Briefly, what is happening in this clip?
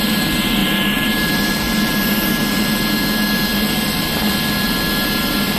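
Aérospatiale SA 341F Gazelle helicopter in steady flight, heard from inside the cabin: the Turbomeca Astazou turboshaft's steady whine, several high whistling tones held level, over the low, even rumble of the rotor.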